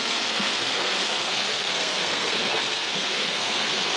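Shallow river water rushing steadily over rocks, a constant hiss of flowing water.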